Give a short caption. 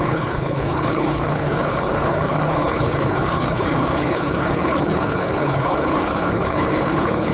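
Engine of an off-road vehicle running under way on a trail, its pitch rising and falling as the throttle changes.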